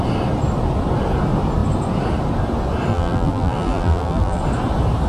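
Steady low outdoor background rumble with faint, short high-pitched chirps and soft calls repeating now and then.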